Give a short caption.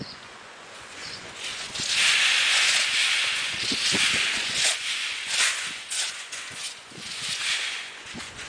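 Coffee beans being spread and raked across raised mesh drying beds by hand and with a wooden scraper: a dry rustling hiss that comes in repeated swells.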